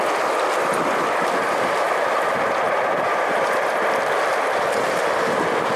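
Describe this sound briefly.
Sea waves washing steadily against the boulders of a breakwater, with wind, an even rushing noise that holds at one level throughout.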